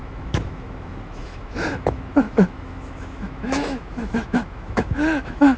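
A man sobbing: short gasping, choked whimpers that come in a cluster around the middle and again near the end, with a few sharp taps between them.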